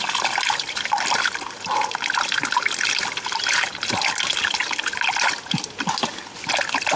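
Thick wet mud squelching and sloshing as gloved hands dig through it and scoop it into a perforated basket, with irregular small splats and water trickling and dripping.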